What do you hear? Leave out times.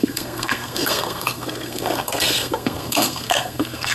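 Metal spoons and forks clinking and scraping on ceramic plates, in irregular light taps.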